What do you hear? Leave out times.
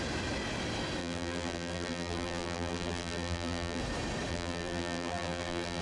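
Freight cars rolling past at close range: a steady rumble of steel wheels on the rail with clickety-clack over the joints and a faint high wheel squeal.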